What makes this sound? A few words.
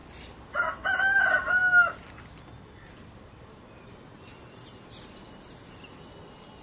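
rooster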